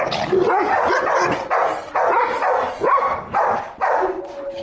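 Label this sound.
dog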